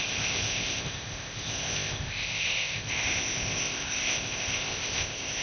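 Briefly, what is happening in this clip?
Water rushing and churning steadily past a water ski towed through a boat's wake, with wind buffeting the microphone.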